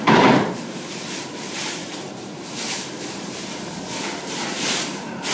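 Handling noise: one sharp thump near the start, then several short, soft swishes as a phone is handled and swiped.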